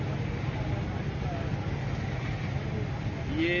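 Steady low rumble of street traffic, with faint voices in the background.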